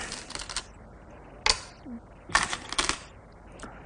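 Go stones clicking on a wooden Go board as moves are laid out, in several bursts of sharp clicks: a cluster about a second long at the start, a single click, another cluster about three seconds in, and a last click near the end.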